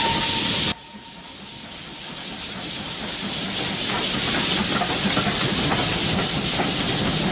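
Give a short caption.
Steam train running, heard from a carriage at an open window: a steady rumble and hiss of the train with the wheels on the rails.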